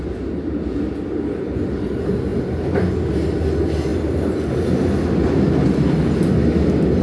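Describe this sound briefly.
Renfe Cercanías 450 series double-decker electric train running, heard inside the carriage.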